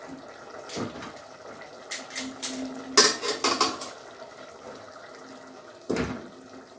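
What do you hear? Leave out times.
Metal tongs clinking and knocking against cooking pots as cooked spaghetti is lifted and moved between them. The knocks are sharp and scattered, some in quick clusters, over a faint steady background hum.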